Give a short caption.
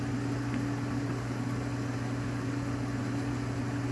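Steady low electric motor hum that holds an even pitch throughout.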